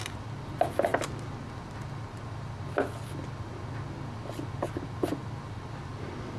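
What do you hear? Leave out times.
Sparse light taps, clicks and short rubbing sounds of hands working on cardboard firework cakes, over a faint steady low hum.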